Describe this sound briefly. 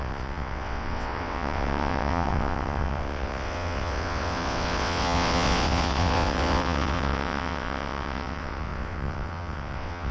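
Road traffic: cars passing close by, the noise swelling and fading as each goes past.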